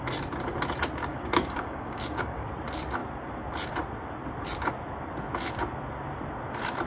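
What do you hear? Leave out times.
Hand ratchet wrench clicking in short, irregular strokes while a bolt is driven in.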